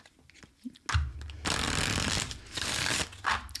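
A deck of tarot cards being shuffled by hand, in two bursts of rapid card riffling a little after a second in and again near three seconds. A short spoken 'oh' comes right at the end.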